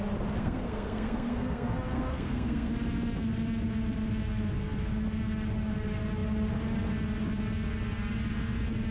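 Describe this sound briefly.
Traxxas Aton quadcopter's electric motors and propellers running in flight.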